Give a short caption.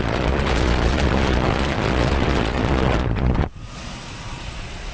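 2004 AirEase Concept 1000 heat pump's outdoor unit running in cooling mode. The condenser fan's air blows loudly across the microphone held over the top grille.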